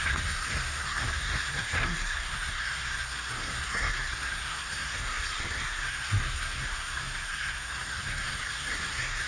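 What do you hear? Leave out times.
BMW R1200GS boxer-twin engine running under way, mixed with steady wind noise on the microphone. A few short knocks come through.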